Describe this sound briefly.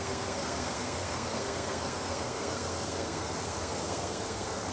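AirPro industrial centrifugal exhaust fan running, its belt-driven wheel turned by a 30 HP three-phase electric motor: a loud, steady rush of air with a low hum that never changes.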